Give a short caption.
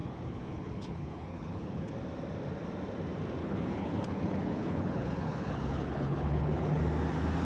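Street traffic passing: steady road noise.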